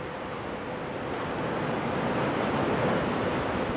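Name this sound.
ocean waves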